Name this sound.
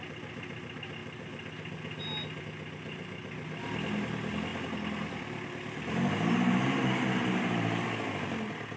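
forklift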